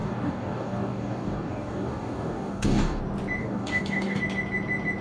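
Oven door swung shut with a single sharp bang about three seconds in, over a steady low hum. After it comes a quick run of light clicks with a faint high tone.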